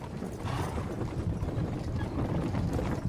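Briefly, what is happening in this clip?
Horses' hooves clopping along, with a steady rattle of a horse-drawn cart and its harness.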